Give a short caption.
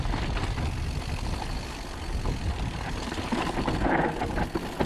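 Scott Ransom full-suspension mountain bike ridden fast down a rocky trail: a steady low rumble of tyres and wind, with many rattling clicks and knocks as the bike goes over stones.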